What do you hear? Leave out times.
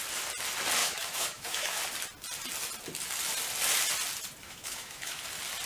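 Wrapping and newspaper padding rustling and crinkling in irregular surges as a packed dress is opened up and unwrapped by hand.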